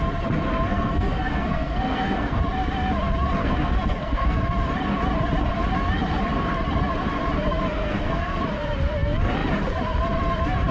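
Electric mountain bike's motor whining steadily under pedal assist, its pitch wavering slightly, over the low rumble of tyres on a rough trail, with a couple of knocks early on.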